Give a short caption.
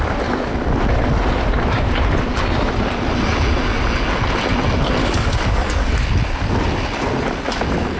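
Wind buffeting the microphone.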